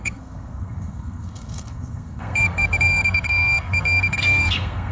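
Handheld metal-detecting pinpointer giving a couple of short high beeps, then, about two and a half seconds in, about two seconds of rapid chopped beeping as its tip closes on a metal target in the dug soil. A scraping rustle of dirt runs under the beeping.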